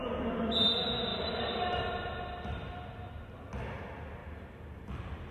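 Basketball shoes squealing on the court, one sharp high squeal about half a second in and fading squeaks after it. A few ball bounces come in the second half.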